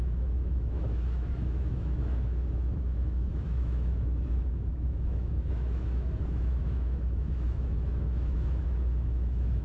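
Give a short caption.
Steady low rumble of a boat under way at sea, with wind buffeting the microphone and water rushing past the hull.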